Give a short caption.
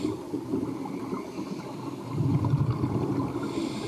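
Scuba diver breathing through a regulator, heard underwater.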